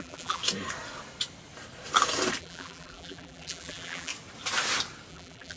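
People eating by hand from metal plates: a few short slurps, about a half, two and four and a half seconds in, with soft eating noises between.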